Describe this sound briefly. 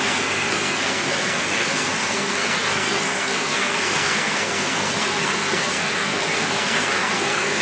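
Steady rushing and bubbling of aquarium water from the filter return and air stone, with a faint low hum underneath.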